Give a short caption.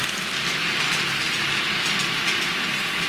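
TT-scale model train running on the layout: a BR 187 electric locomotive model's small motor humming while it and its string of open freight wagons roll over the track with a steady rolling noise and faint fine clicks.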